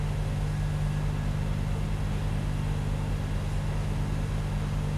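A steady low hum made of a few fixed low tones over a faint hiss, like a machine or electrical background noise.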